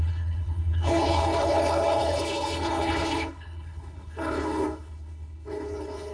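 Canadian National diesel locomotive's air horn sounding a multi-note chord in the long, long, short, long pattern of a grade-crossing signal. It starts with the tail of one long blast, then another long blast, a short one, and a final long blast that fades as the locomotives go by. The low drone of the diesel engines runs underneath.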